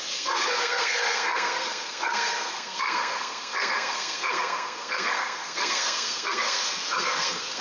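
A dog barking steadily and repeatedly, about one bark every three quarters of a second.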